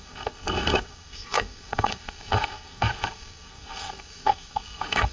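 Irregular thuds and knocks, a few a second, the loudest about one and a half seconds in: running footsteps on grass and the jostling of harness and camera mount during a tandem paraglider takeoff run.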